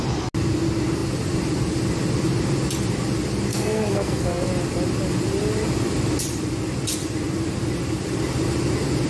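Steady low rumble of a diesel-hauled train at a station platform, with two pairs of short, sharp high-pitched hisses in the middle.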